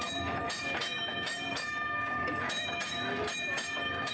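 Steel wheels of a horse-drawn streetcar squealing on curved rail, a steady high ringing squeal of several pitches at once, over the horse's hooves clopping at an even pace.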